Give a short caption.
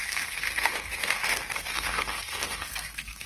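Reformed gym chalk crushed and crumbled by hand over a dish of water.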